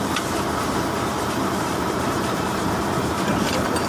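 Engine running steadily at an even speed, with a couple of light clicks over it.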